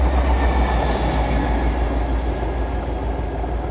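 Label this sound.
diesel locomotive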